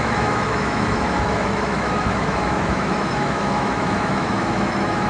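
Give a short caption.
Steady, loud machinery din of a car ferry's diesel engine room, with an MTU 12V 2000 M61 main engine running at constant speed.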